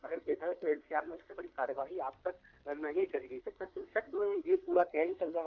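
A man talking over a telephone line, the voice thin and narrow in pitch range, speaking continuously.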